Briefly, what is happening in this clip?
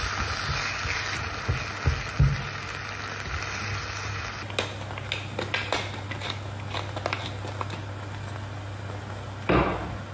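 Eggs with diced tomato and onion sizzling in a frying pan while a wooden spatula stirs them.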